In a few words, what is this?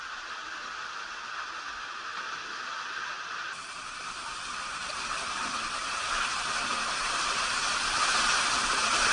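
water slide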